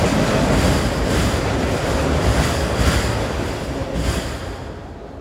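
Autorack freight cars rolling across a tall steel truss railroad bridge: a loud, steady rumble with regular wheel clatter. It fades away after about four and a half seconds as the end of the train passes.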